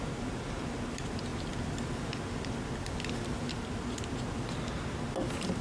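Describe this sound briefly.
Sparse light clicks of an old metal Best O' Luck No. 20 baitcasting reel being handled.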